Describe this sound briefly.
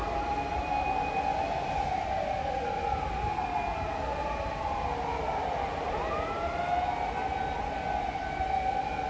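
Several fire engine sirens wailing at once, their rising and falling tones overlapping and sweeping out of step, over a low background rumble.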